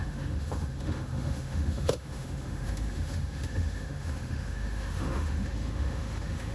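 Off-road vehicle's engine running with a steady low rumble as it drives slowly over a rough, overgrown trail, with scattered small rattles and one sharp knock about one and a half seconds in.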